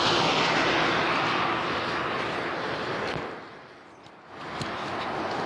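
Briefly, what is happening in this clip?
Road traffic passing.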